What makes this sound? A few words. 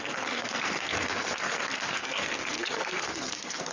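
applause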